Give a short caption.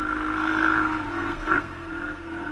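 ATV (quad) engine running hard on the throttle in sand, its pitch rising and falling as the rider works the throttle, with a few brief drops as the throttle is let off.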